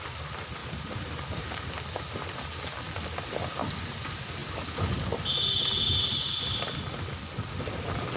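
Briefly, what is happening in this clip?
Steady rumble and rattle of a vehicle travelling over a rough dirt track.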